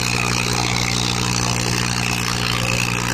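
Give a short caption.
Farmtrac 45 tractor's three-cylinder diesel engine running steadily under heavy load, pouring black smoke as it drags two harrows chained in tandem through ploughed soil.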